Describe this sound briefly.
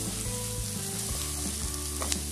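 Shredded chicken and onion sizzling in butter and olive oil in a nonstick frying pan while a silicone spatula stirs them, with a few sharp clicks of the spatula against the pan.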